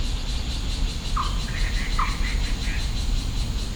北岸道路, Touwu Township, Miaoli County - Next to the reservoir
Next to the reservoir, Traffic sound, The sound of birds, The sound of the plane, Binaural recordings, Sony PCM D100+ Soundman OKM II